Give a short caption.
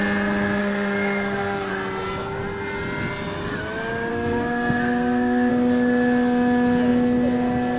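Electric motor and propeller of a Flex Innovations RV8 radio-controlled model plane whining in flight. The pitch rises and falls as the plane passes and the throttle changes.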